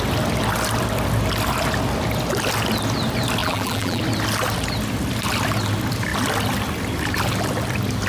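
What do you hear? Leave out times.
Floodwater splashing and trickling in irregular small spurts, over a steady low rumble.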